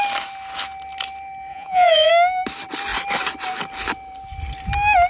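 Metal detector's steady threshold tone, which bends down in pitch and gets louder about two seconds in and again briefly near the end as a target is swept past the coil. Between them, a scoop scrapes and rattles through loose dirt.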